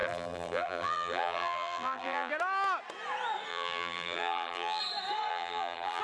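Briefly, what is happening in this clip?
Many voices shouting and cheering over one another in an echoing gym, with thuds and sneaker squeaks on the wrestling mat.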